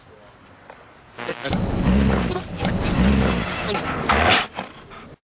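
A quiet steady background, then after a sudden cut a man's voice, loud and wordless, in several rough surges for about three and a half seconds, cut off abruptly.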